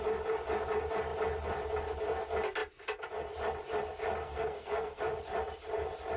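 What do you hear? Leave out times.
Bridgeport turret mill's knee being wound up by its hand crank, the elevating screw and gears giving a rhythmic mechanical grinding under the load of the heavy turret top.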